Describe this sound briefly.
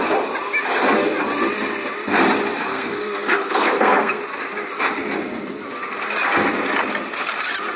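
Scrap metal clanging and crashing as it is thrown off a truck and worked by an excavator's grapple, over the running of the excavator's diesel engine.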